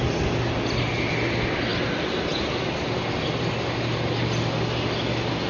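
Steady city background noise with a low, even hum.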